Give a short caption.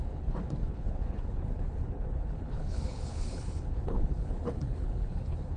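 Car driving at speed on a wet road, heard inside the cabin: a steady low rumble of tyre and road noise.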